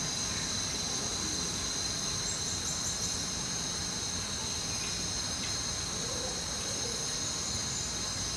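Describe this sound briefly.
Steady high-pitched insect chirring.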